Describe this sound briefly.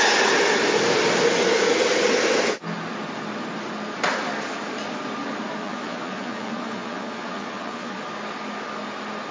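Indoor electric go-kart at speed, heard from on board: a loud noise of wind and tyres with a motor whine that rises and falls, broken by a few abrupt edit cuts.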